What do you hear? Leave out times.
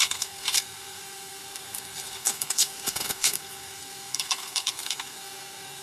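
Metal cookie cutters clinking and tapping on a countertop as cookie dough is rolled out and cut: a string of light clicks and knocks.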